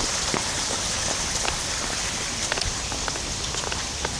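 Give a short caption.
Light rain pattering.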